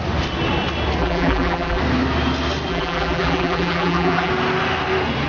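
Steady street noise of passing traffic, with a low rumble through most of the stretch.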